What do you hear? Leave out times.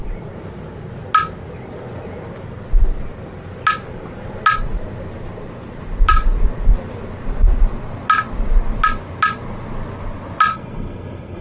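Short glassy clinks at one pitch, each ringing briefly.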